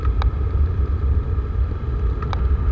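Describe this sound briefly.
Motorcycle riding on a wet road in the rain.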